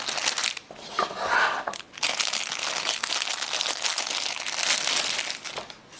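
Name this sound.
plastic bag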